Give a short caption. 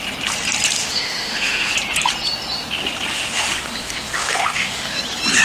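Birds calling in short, scattered calls over light trickling and splashing of water.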